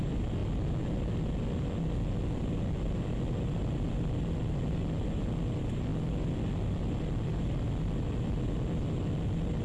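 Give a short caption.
Steady, loud rumble of Airbus A319-100 jet engines and airflow heard inside the passenger cabin during descent, with no changes or sudden sounds.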